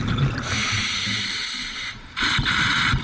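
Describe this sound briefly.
Scuba diver breathing underwater through a regulator.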